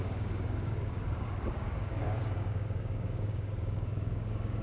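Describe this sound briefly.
Golf cart driving along, heard from on board.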